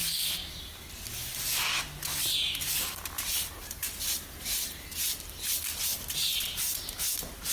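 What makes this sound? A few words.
wire brush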